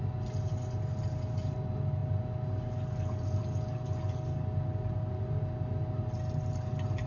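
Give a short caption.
Rinse water being decanted off gold powder from a glass beaker into a glass Erlenmeyer flask.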